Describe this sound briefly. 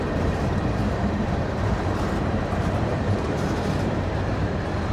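Empty covered hopper cars of a grain train rolling past, steel wheels running steadily on the rails.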